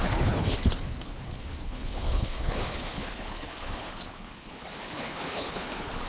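Wind rushing and buffeting on the microphone, with waves washing on the shore; it eases a little about two-thirds of the way through.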